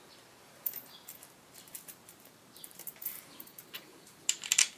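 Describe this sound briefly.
Small metal hardware (a bolt, nuts and washers) clicking and clinking as it is handled and fitted onto wooden blocks.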